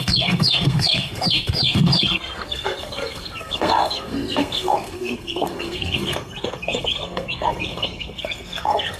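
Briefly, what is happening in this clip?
Chicks peeping continually with short, high, falling calls.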